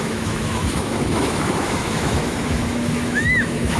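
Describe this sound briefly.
Small waves breaking and washing up the sand at the water's edge, with wind buffeting the microphone.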